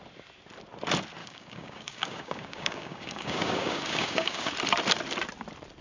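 Dry, dead tree roots and branches dropped onto a woodpile, clattering and cracking against the wood already there. A sharp knock comes about half a second in, then a dense crackle of snapping twigs in the middle, and another knock near the end.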